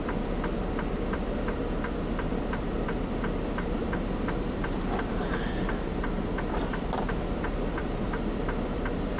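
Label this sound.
turn signal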